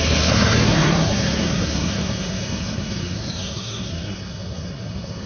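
A motor vehicle passing by: its hum and road noise swell to a peak about half a second in, then fade away over the next two seconds.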